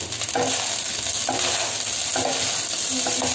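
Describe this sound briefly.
Egg fried rice stir-frying on high flame in a non-stick kadai: a steady sizzle, with a wooden spatula scraping the pan and knocking against it as it turns and tosses the rice.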